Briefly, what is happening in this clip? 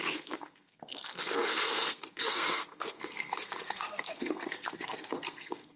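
Close-miked eating of spicy jjamppong noodle soup: wet slurping and chewing in irregular bursts, with a few short pauses.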